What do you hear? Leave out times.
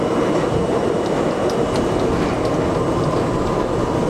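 NYC Subway train running along elevated track, heard from inside the car: a steady rumble of wheels on rail with scattered clicks over the rail joints.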